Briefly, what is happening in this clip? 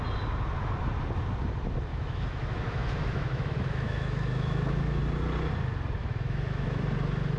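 Yamaha FZ25's 249 cc single-cylinder engine running under way, heard with wind noise from a handlebar-mounted camera, its note rising and falling with the throttle.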